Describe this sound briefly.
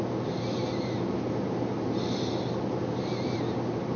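Steady low room hum.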